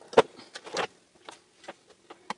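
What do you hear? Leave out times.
Irregular clattering, clicking and knocking of tools and metal parts while an air conditioner is taken apart.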